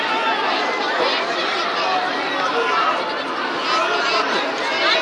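Many children's voices chattering and calling out at once, overlapping into a lively babble.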